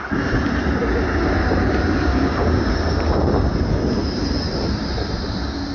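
Bombardier Flexity 2 tram running past at close range: a steady rumble of wheels on rails, with a faint high whine over it.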